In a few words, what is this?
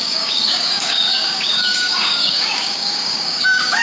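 rooster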